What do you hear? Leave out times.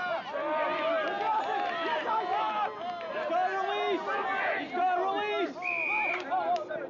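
Many voices shouting and calling over one another: players and sideline spectators at a rugby match.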